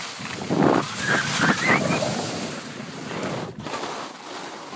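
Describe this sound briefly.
Skis sliding and scraping over packed snow, with wind rushing on the microphone.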